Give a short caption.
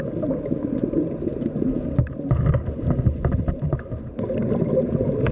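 Scuba diver's breathing heard through an underwater camera housing.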